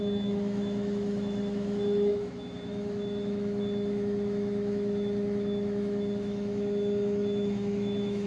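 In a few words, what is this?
fire engine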